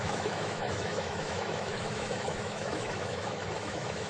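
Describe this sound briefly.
Water rushing and splashing along the hull of a moving canoe.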